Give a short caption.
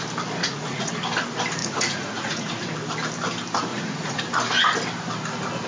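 A small dog lapping water from a bowl.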